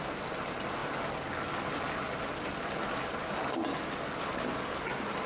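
Steady faint sizzling and crackling from a ration tin of food heating over a burning solid-fuel tablet.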